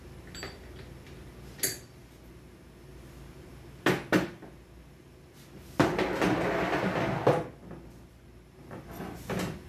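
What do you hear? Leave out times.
Metal automatic-transmission parts being handled on a workbench: scattered sharp clanks and knocks.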